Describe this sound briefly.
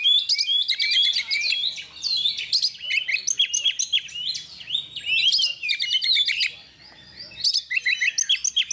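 Oriental magpie-robin (kacer) singing loudly in long phrases of fast trills and rapidly repeated high notes, separated by brief pauses.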